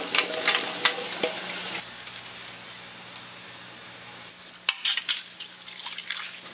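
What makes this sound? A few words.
running water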